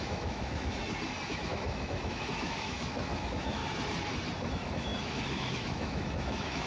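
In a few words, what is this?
train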